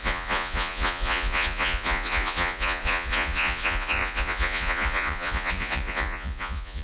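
An audience of many people applauding, with dense, irregular clapping that stops abruptly near the end.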